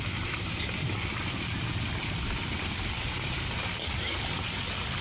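Carp frying in hot oil in a wok: a steady faint sizzle with a few small pops, over a steady low rumble.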